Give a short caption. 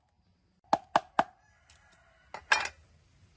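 Cleaver knocking and chopping on a wooden chopping board as a round green fruit is cut through: about a dozen sharp knocks, irregularly spaced, some with a short hollow ring from the board.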